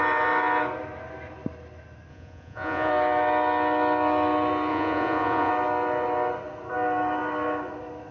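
Amtrak Texas Eagle locomotive horn sounding a multi-note chord from the approaching train: the end of one long blast, a long blast of about four seconds, a short blast, then another long blast starting near the end. This is the long-long-short-long grade-crossing signal.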